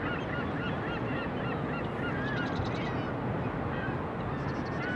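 A flock of birds calling: many short, quick, pitch-bending calls overlapping one another over a steady wash of background noise.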